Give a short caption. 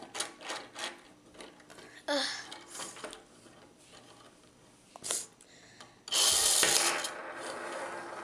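Plastic Lego launcher gears and parts clicking and rattling as a spinning top is wound up.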